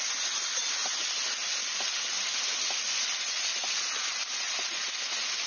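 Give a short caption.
Chicken pieces and halved tomatoes sizzling in hot oil in a kadai, a steady frying hiss, with a few light knocks and scrapes as a spatula stirs the pan.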